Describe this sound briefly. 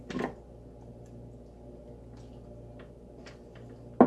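Small clicks and knocks from handling and cutting a whole raw chicken with a knife over a stainless steel sink.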